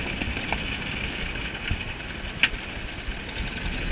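Wind and sea rushing past a sailing yacht under way in rough weather: a steady hiss with low rumble, and one sharp tick a little past halfway.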